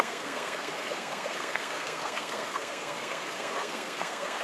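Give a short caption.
Stream water running and babbling.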